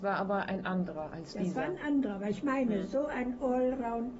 I’m with Maria Fisch in her small office full of books and papers helping her archiving some of her images from the Kavango on the computer. While doing so, I’m trying to squeeze as many stories as possible out of her; sometimes I’m successful… but Maria is a hard worker...
Maria Fisch spent 20 years in the Kavango area, first as a doctor then as ethnographer. She published many books on the history, culture and languages of the area.
Swakopmund, Namibia, 2 January 2009, 15:44